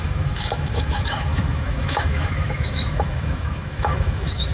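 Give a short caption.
Knife chopping red chillies and tomato on a thick round wooden chopping block.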